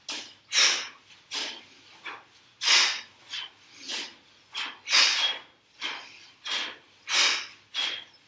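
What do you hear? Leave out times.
Sharp, forceful exhalations from two people doing kettlebell swings, one breath per swing.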